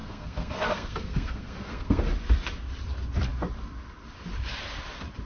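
A person moving about inside a cramped van: a series of light knocks and clicks, with fabric rustling near the end as a hanging curtain is pushed aside.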